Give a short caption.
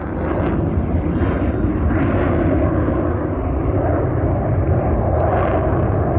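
Military jet flying past overhead.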